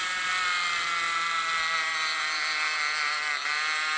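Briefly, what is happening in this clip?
A 100cc two-stroke kart engine running at racing speed, heard onboard: its pitch drops several times as the driver lifts for corners and climbs again as it accelerates out.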